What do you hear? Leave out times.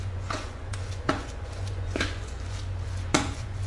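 Steel spoon stirring a thick, crumbly batter of ground samak rice and sabudana with curd in a stainless steel bowl.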